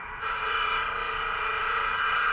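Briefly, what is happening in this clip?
Prototype safety circular saw for thick branches, driven by an electric motor, running with a steady whine and cutting through a branch.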